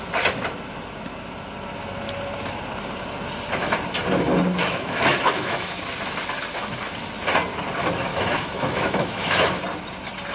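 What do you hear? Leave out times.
Komatsu PC200 hydraulic excavator's diesel engine running steadily, with repeated clattering and scraping of rocks and gravel as its bucket digs into a face of black sand and stones.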